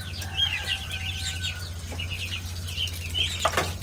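A flock of Muscovy ducklings peeping: many short, high calls repeated over and over, over a steady low hum.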